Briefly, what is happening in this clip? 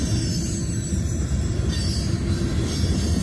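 CSX freight train's boxcars rolling past close by: a steady heavy rumble of wheels on rail, with high-pitched wheel squeal coming and going.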